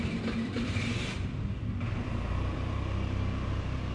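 Small motor scooter engine idling steadily, with a rushing hiss over it for the first second or so.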